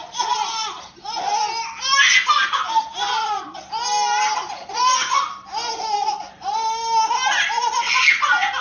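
Babies laughing in a long run of short, high-pitched bursts, about two a second.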